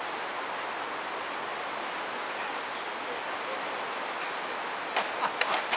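Steady outdoor background hiss with a few faint, high bird chirps. About five seconds in comes a quick run of five or six sharp clicks and knocks.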